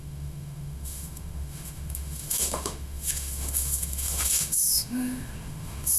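Clear plastic wrapping around a paper pad rustling and crinkling as it is handled, in short irregular bursts, with one sharp tick about two and a half seconds in, over a steady low hum.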